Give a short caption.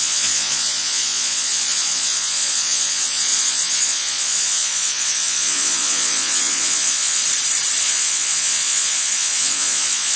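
Automatic ROPP aluminium cap knurling and PE liner wadding machine running: a steady mechanical hiss with a faint high whine.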